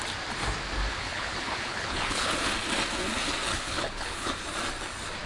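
A steady hiss, with a man slurping instant ramen noodles and eating about three and a half seconds in.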